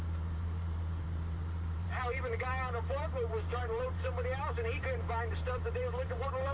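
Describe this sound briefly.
Diesel engine of a Kenworth cabover semi truck droning steadily at highway cruise, heard from inside the cab, with voices talking over it.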